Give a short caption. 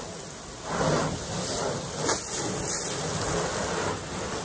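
Garden hose spraying water over an upturned Blue Hole canoe's Royalex hull, a steady hissing spatter that swells and dips as the stream moves along the hull. The hull is being rinsed of sanding dust before painting.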